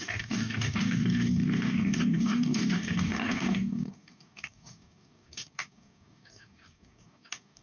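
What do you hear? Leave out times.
Chopsticks clicking and scraping against a pot while stirring moringa leaves into noodles in broth, with small wet sounds from the leaves and liquid.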